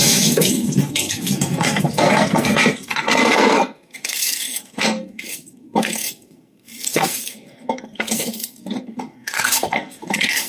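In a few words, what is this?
knife cutting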